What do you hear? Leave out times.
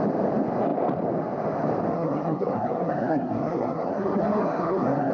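Steady rush of wind over the microphone and road noise while riding a Honda CBR250R motorcycle, the engine under it.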